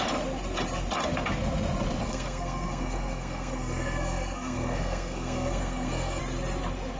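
JCB 3DX backhoe loader's diesel engine running steadily under working load as the backhoe digs and lifts a bucket of soil. Near the start there are two sharp knocks about a second apart.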